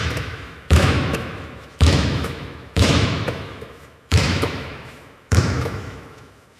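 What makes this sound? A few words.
basketball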